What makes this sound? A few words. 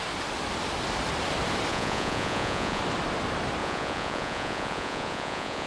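ocean surf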